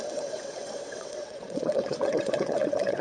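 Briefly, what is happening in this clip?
Scuba regulator breathing underwater: long bubbling exhalations alternating with short hissing inhalations, about four breaths in a slow, even rhythm.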